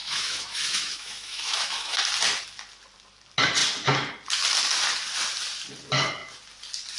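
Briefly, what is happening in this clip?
Plastic wrap crinkling and crackling in irregular bursts as it is snipped with scissors and pulled away by hand, with a brown paper bag being torn and pulled open.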